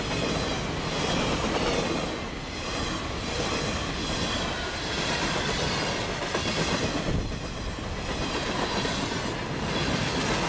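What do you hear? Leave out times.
Freight cars of a long mixed freight train rolling past: steel wheels clacking on the rails over a steady, loud rumble.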